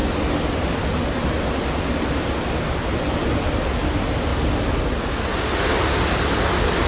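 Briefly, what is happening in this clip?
Steady rush of wind and sea aboard a ferry, with a deep low rumble underneath.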